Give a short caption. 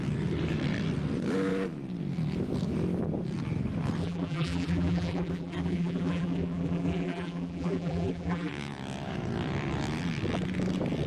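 Several racing ATV engines revving, their pitch rising and falling as the quads accelerate and back off around a dirt motocross track.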